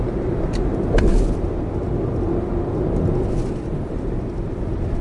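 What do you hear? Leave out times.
Steady road and tyre noise inside the cabin of a Lexus RX 450h cruising on an expressway: a continuous low drone. A few brief thumps stand out.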